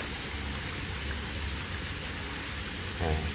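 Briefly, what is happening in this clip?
Night crickets chirping: a steady high trill.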